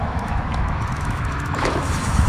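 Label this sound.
fish splash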